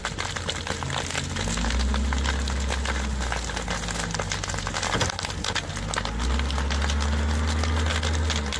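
Case W20F wheel loader's diesel engine working, its low note swelling twice under load, about one and a half seconds in and again about six and a half seconds in, over dense crackling and snapping from the burning dry grass and brush that the bucket pushes into.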